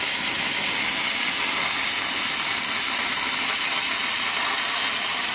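A 20 kW laser cutter cutting 50 mm mild steel plate with oxygen assist gas: a loud, steady hiss of the oxygen jet and burning steel, mostly high-pitched.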